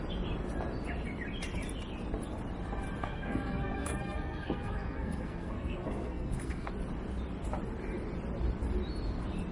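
Birds chirping and calling over a steady low background rumble, with a few short clicks.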